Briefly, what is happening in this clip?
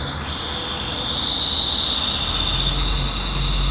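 Small birds chirping and trilling over and over, in quick high runs, with a low steady hum underneath.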